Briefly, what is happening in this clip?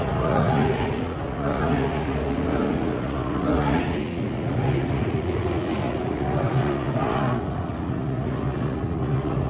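A pack of dirt-track race cars running laps on a dirt oval, their engines running hard together and swelling louder several times as cars pass close by.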